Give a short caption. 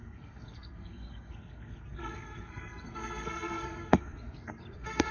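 A cricket ball bowled and hit.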